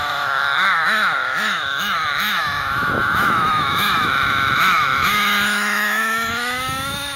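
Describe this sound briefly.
Thunder Tiger Tomahawk 1/10 RC car's small nitro engine revving up and down again and again as it is driven, a high, buzzing whine that keeps changing pitch.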